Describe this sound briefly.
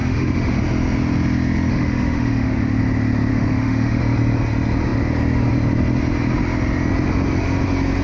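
Honda dirt bike's single-cylinder engine running at steady riding revs under the rider, with only small rises and falls in pitch.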